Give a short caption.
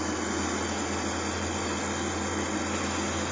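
Bus ride heard from inside the cabin.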